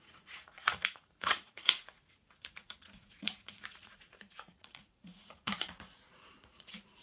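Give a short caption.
A sheet of letter-size paper rustling and crinkling as it is folded and creased by hand, in short, scattered crackles.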